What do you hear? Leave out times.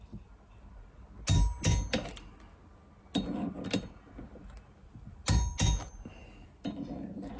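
Click-type torque wrench breaking at its set torque on a connecting rod bolt.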